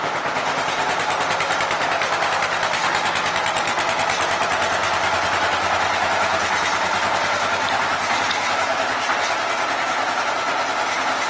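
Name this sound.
motorcycle engine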